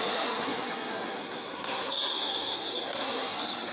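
Badminton rackets striking a shuttlecock in a rally, about four sharp hits a second or so apart, with short high shoe squeaks on the court floor, in a large indoor hall.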